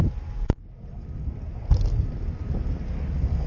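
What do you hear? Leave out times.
Wind rushing over the microphone and tyre rumble from a bicycle riding on pavement, a steady rough noise.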